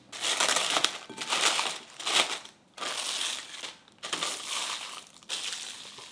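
Thin plastic wrap crinkling and rustling as it is stretched and pressed down over a glass bowl, in several bursts with short pauses between.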